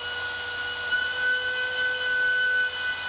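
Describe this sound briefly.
Brushless RC motor spinning a three-blade 3052 propeller at high throttle on a thrust-test stand: a loud, steady high-pitched whine.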